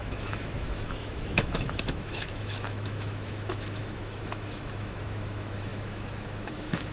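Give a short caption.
Wind rumbling on a windscreened microphone, with footsteps on gravel and scattered knocks and clunks as a wooden step stool is carried over and set down beside the truck.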